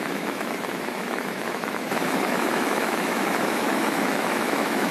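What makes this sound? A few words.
rain and river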